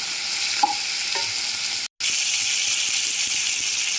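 Chopped onions and tomatoes sizzling in hot oil in a kadhai, a steady frying hiss, stirred with a wooden spatula that gives a few light scrapes. The sound cuts out for an instant about two seconds in.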